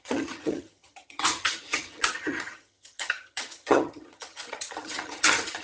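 Knife slicing through thick heat-shrunk PET bottle plastic, which crackles and crinkles in irregular bursts as it is cut and peeled off a wooden form. The shrunk plastic has become thick and hard to cut.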